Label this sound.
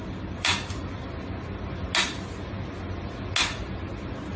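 metronome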